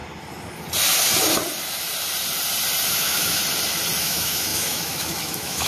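Water poured from a cup into a steel pot of dry sugar. A short, loud splashing hiss comes about half a second in, then a steady pouring hiss runs for about four seconds and eases off near the end.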